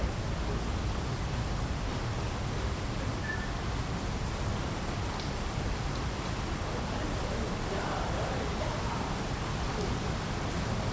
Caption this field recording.
After several days of sunny weather, today's sky gives a preliminary taste of autumn: it is dark, grey and rainy. The recording captures the moment, when a heavy rain starts and thunder rolls.